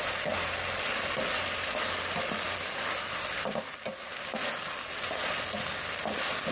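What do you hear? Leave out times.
Minced pork and carrot sizzling in an aluminium wok as a wooden spatula stirs and scrapes them.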